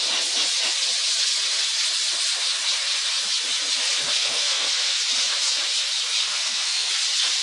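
Steam car-wash machine's hand wand jetting steam onto a car door's interior panel: a loud, steady hiss.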